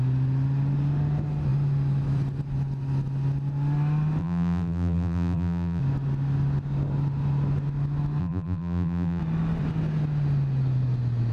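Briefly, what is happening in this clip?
Motorcycle engine running under way.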